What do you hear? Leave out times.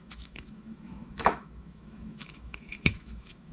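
Scattered light clicks and scrapes of a plastic laptop drive bracket being handled while its small mounting screws are turned out by hand.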